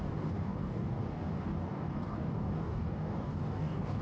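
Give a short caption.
Fire engine's diesel engine and pump running steadily, a low drone with an even hiss over it.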